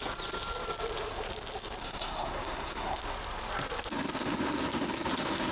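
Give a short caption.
Lamb tail fat sizzling and crackling in a pan as it renders, a steady haze of small pops.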